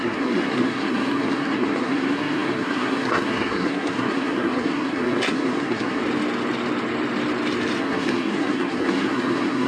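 A steady low hum of background noise, with two brief clicks about two seconds apart.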